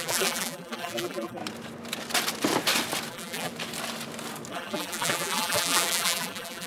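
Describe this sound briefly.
Plastic garbage bags and cardboard boxes rustling and crinkling as hands dig through a dumpster, with packaged items and bottles knocking together. A steady low hum runs underneath.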